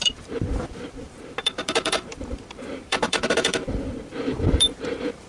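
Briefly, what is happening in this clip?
Light metal-on-metal taps and clinks as a steel connecting-rod cap is knocked onto its connecting-rod studs, needed because the studs are slightly bent rather than parallel.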